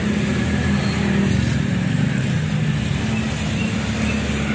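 Steady low rumble of motor vehicle traffic.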